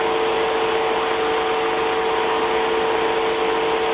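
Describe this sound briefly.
Steady hiss with a constant electrical hum from an open radio communications channel between transmissions, unchanging throughout.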